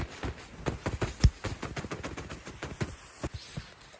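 A hand patting and swiping snow off a nylon tent fly (Naturehike Cloud-Up 2): a quick, uneven run of soft slaps and brushes on the taut fabric as the snow load is knocked off. One sharper slap comes about one and a half seconds in, and the pats thin out near the end.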